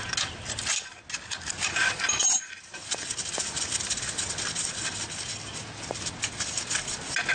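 An 11 mm wrench clicking and clinking against the speedometer cable hold-down bolt on a Ford Ranger's transmission tailshaft housing: a run of sharp metallic ticks, with the loudest clink about two and a half seconds in. It then cuts off suddenly, leaving a faint hiss with an occasional tick.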